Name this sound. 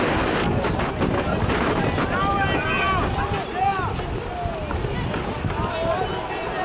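shouting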